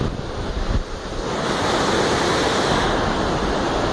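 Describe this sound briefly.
Rapids of a rocky river rushing steadily below, an even wash of water.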